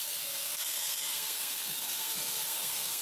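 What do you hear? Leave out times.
Gram-flour batter dripping through a perforated ladle into hot oil in a kadai.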